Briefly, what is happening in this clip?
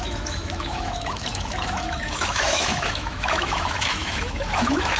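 Water trickling and splashing as a cast net is hauled up out of shallow pond water, water running off the mesh.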